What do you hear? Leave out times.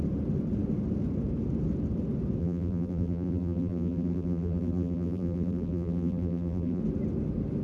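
Airbus A320 cabin noise during taxi: a steady low rumble of the jet engines at low power, heard from inside the cabin over the wing, with no rise in thrust.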